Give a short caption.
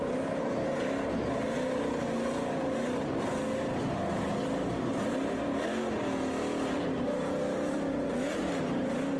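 Lifted mud truck on giant tractor tires, its engine revving up and down as it churns through water and mud, with splashing spray.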